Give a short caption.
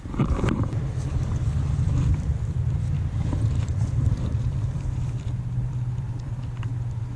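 Low, steady wind rumble buffeting the camera microphone.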